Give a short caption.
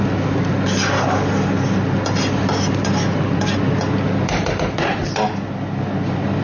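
Cooked diced chicken being scraped out of a frying pan into a stainless steel pot of fried rice, with scraping and sizzling over a steady low hum.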